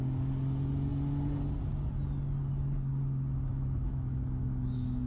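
Turbocharged Toyota Supra engine droning steadily while cruising, heard from inside the cabin along with road noise, with a brief hiss near the end.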